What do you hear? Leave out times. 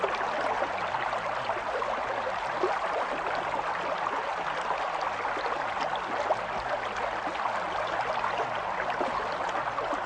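Steady rushing sound of running water, even and unbroken.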